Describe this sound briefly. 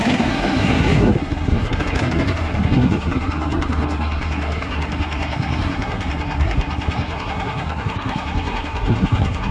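Small gasoline engine of a Snowdog tracked snow machine running steadily under throttle as it drives over grass.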